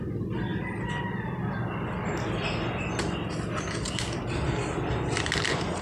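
Cardboard phone box being handled as its black inner tray is lifted out: scattered light clicks and taps, the loudest a little before and about halfway through, over a faint steady background hum.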